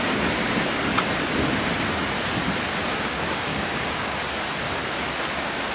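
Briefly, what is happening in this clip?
Rain falling steadily during a thunderstorm, with several rumbles of thunder rolling in and out.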